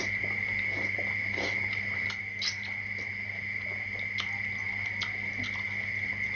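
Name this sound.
drone, eating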